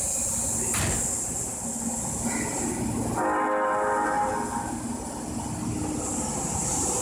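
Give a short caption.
Osaka Metro 10-series subway train at an underground platform.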